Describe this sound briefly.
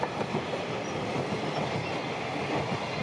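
A long freight train of container wagons rolling past at close range, a steady rush of wheel-on-rail noise.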